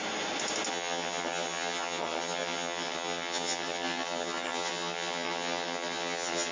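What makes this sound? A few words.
computer mouse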